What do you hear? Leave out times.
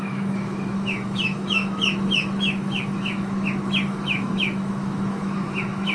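Ducklings peeping.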